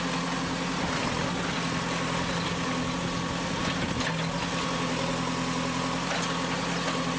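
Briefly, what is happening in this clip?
A JCB backhoe loader's diesel engine runs steadily while the backhoe digs into an earth and stone bank. A few sharp knocks come through as the bucket strikes stones.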